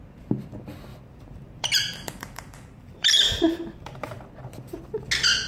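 Pet lovebird giving three short, shrill squawks, about one and a half, three and five seconds in, the middle one loudest, with a few faint clicks in between.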